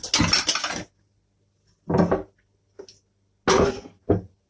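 Kitchen utensils and glass mixing bowls being handled on a wooden board: a quick run of clicks and clatter in the first second, then a few separate knocks, the loudest about three-quarters of the way through.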